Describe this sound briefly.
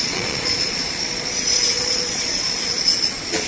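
Passenger coaches of an arriving train rolling slowly through the station with a high-pitched steel wheel squeal over the rumble of the running gear.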